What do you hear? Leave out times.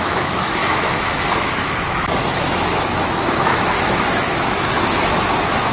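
Steady outdoor wash of wind and waves with a low rumble underneath.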